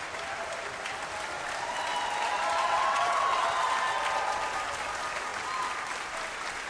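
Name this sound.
applause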